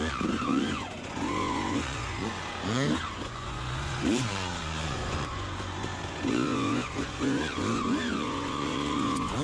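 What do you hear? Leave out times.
1999 Honda CR250R's single-cylinder two-stroke engine being ridden on and off the throttle, its pitch rising and falling over and over with each burst of revs.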